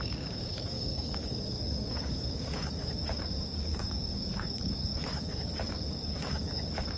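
Footsteps crunching irregularly on a leafy dirt path, over a steady high insect trill.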